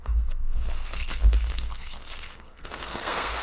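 Trading-card packaging crinkling and tearing as it is handled and opened. It starts about half a second in and comes in two stretches, the second one higher-pitched and hissier.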